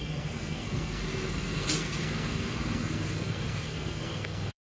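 A motor vehicle's engine running steadily amid road noise, cutting off abruptly near the end.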